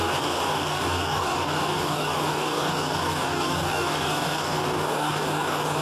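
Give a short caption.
Baker 3665D bandsaw mill running steadily under load: its 65 hp diesel engine drives the band blade as the saw head cuts along a log.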